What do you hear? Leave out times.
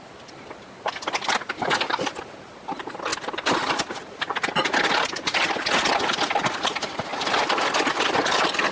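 Thin plastic bag of fresh noodles crinkling and rustling in irregular bursts as it is handled and opened.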